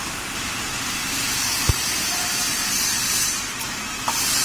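Push-button power switch on a heat press control panel pressed with a sharp click about one and a half seconds in, over a steady hiss; a second, lighter click follows about four seconds in.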